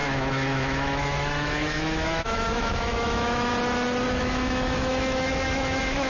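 IAME KA100 100cc two-stroke kart engine running hard at high revs, its pitch climbing slowly, with a brief dip about two and a half seconds in and a drop in revs near the end as the throttle comes off.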